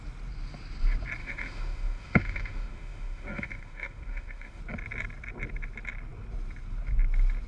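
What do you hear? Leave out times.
A windsurf board and rig sailing over small chop: irregular sharp knocks and slaps as the board hits the waves, over a low steady wind rumble on the microphone.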